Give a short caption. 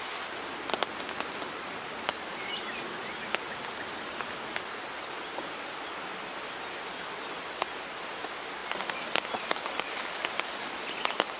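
Heavy rain falling steadily, with many sharp raindrop hits scattered through it.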